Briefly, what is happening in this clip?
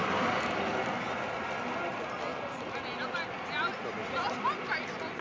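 Indistinct voices of a group of people talking.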